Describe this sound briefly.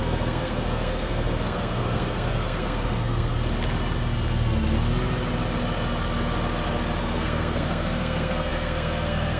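Volvo L120H wheel loader's diesel engine running steadily as it works with a raised bucket of dirt, with a few short knocks.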